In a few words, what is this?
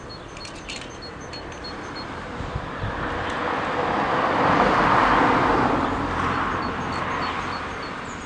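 drone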